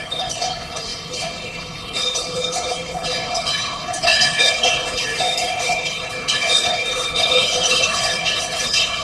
Düdingen, Switzerland - Cow Bells Schiffenensee Lake
Recorded with a pair of DPA 4060s and a Marantz PMD661
16 May 2017